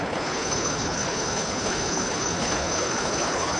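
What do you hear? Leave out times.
Onboard sound of a J-Power Sky Surfer electric RC glider in flight: heavy wind rush on the airframe-mounted camera.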